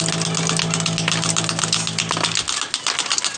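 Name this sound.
stone hammer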